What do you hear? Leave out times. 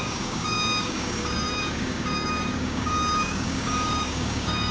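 Concrete mixer truck reversing.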